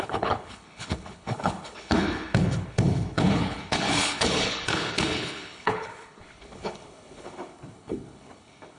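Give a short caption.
Plastic engine cover being pushed back down onto a Mercedes W205 engine.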